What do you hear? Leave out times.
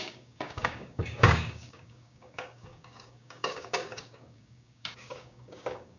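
Handling sounds of a plastic-cased bench power supply being taken apart: scattered clicks, knocks and thuds as its knob and parts come off and the case is lifted away from the chassis.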